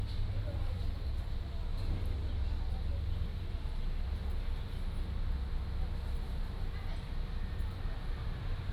In the square outside the station